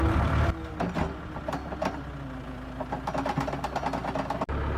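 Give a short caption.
Caterpillar backhoe loader's turbocharged diesel engine running steadily and faintly.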